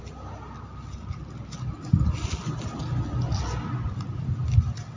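Soft rustling and sliding of narrow ribbon strips as they are threaded through a ribbon ball and pulled by hand, with light handling clicks that grow a little louder about two seconds in.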